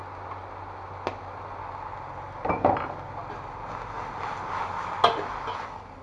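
Metal spatula scraping and knocking against a wok while water spinach is stir-fried, over a steady frying sizzle. A few sharp knocks, with a cluster about two and a half seconds in and the loudest a little before the end.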